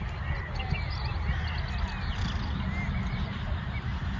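Wind rumbling on the microphone, with small birds chirping repeatedly.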